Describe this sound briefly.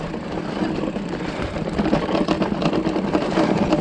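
Mountain bike rolling down a rough, narrow dirt trail: a steady mechanical buzz with many small knocks and rattles from the bike over the ground.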